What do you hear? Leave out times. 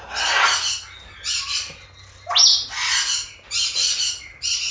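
Congo African grey parrot tearing and chewing a cardboard cereal box with its beak: many short ripping and crunching noises in irregular clusters. The parrot also calls here and there.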